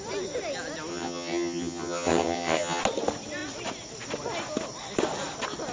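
Soft tennis rackets striking the rubber ball during a rally: three loud, sharp pops about two, two and a half and four and a half seconds in, with fainter pops between them. Voices run underneath.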